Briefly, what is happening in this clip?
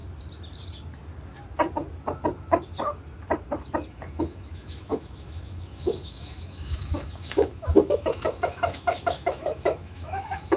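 Chickens clucking in runs of quick, short clucks.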